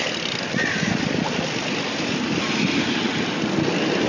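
Steady rush of wind buffeting a handheld phone's microphone while riding a bicycle along the street, with faint road noise under it.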